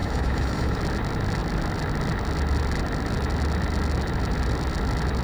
most of the laptops in the office have a serious millage on their parts and processed a lot of data. cooling fans are worn out and rattle terribly.
Poznań, Poland